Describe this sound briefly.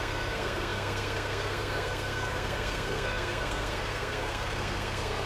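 Aquarium filter and water pump running steadily, water trickling and splashing in the tank, with a low steady hum underneath.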